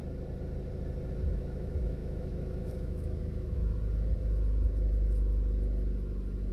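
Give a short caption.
Road and engine noise of a car driving, heard from inside the cabin.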